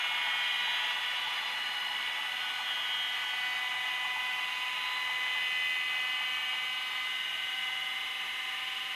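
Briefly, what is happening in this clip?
Piko sound decoder in a model BR232 diesel locomotive playing its recorded diesel engine running sound through the model's small loudspeaker. It is a steady, tinny hum of several held pitches with no bass.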